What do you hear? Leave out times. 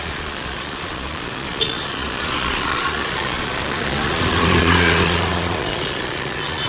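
Road traffic on a busy town street: motorbikes, cars and a small delivery truck passing.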